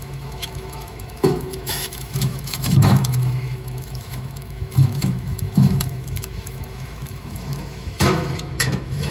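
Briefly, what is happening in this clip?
Handling noises at a wood stove: scattered knocks and clunks with light rustling between them, about seven louder knocks spread through.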